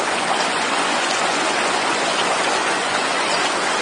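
Shallow stream running over rocks and stones, a steady rushing babble of water close to the microphone.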